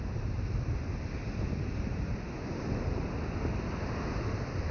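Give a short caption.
Ocean surf breaking and washing up the beach, with wind buffeting the microphone in a low rumble.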